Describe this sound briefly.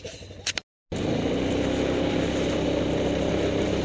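Quad bike (ATV) engine running steadily while riding, heard from a camera mounted on the machine.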